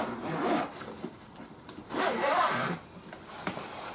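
Zipper of a soft pet carrier bag being pulled, in two strokes: one at the start and another about two seconds in.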